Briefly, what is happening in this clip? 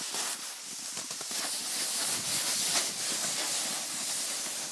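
Snowboard sliding over snow.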